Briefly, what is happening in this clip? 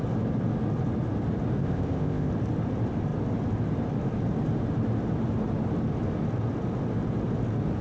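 Steady road and engine noise heard inside a car cabin while driving along a highway.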